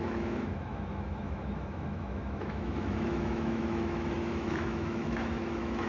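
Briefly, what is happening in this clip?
Shark robot vacuum running across a tile floor: a steady motor hum with two held low tones.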